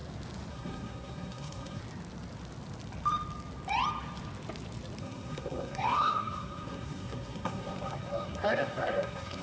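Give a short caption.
People shouting in the open street over a steady noisy background.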